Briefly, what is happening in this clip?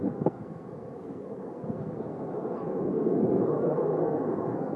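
Avro Vulcan's four Rolls-Royce Olympus jet engines rumbling in the distance, swelling and fading as the bomber passes.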